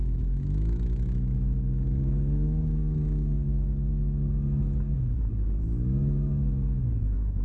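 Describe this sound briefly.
ATV engine revving up and easing off several times as the quad rides the trail.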